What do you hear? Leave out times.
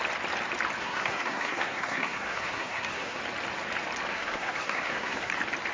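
Raw yam sticks deep-frying in hot oil in a pan.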